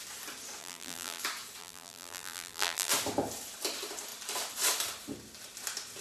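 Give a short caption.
Fruit and bowls handled on a granite kitchen countertop: scattered knocks and clinks of bowls and fruit being set down, with the rustle of a plastic produce bag.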